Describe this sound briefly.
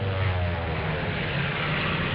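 Engine of a Hangar 9 Saratoga radio-controlled model airplane, its propeller drone rising and falling in pitch.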